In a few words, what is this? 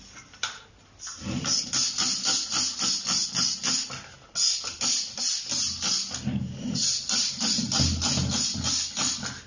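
spray bottle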